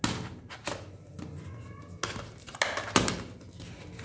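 A small cardboard mouse box being handled and its seal worked open with a thin tool: irregular sharp taps and clicks of the tool and fingers on the cardboard, with faint scraping between them.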